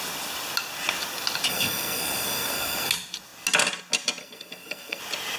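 Small clicks and taps of a Tecumseh mower carburetor and a screwdriver being handled on a workbench as the carburetor is taken apart. The sharpest knock comes about three seconds in, followed by a quick run of lighter clicks, then the sound cuts out abruptly.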